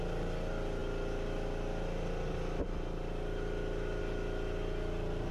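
A machine's motor running steadily at constant speed: a loud, even hum with several steady tones. There is one short knock about three seconds in.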